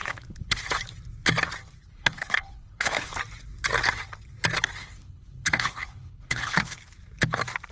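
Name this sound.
pickaxe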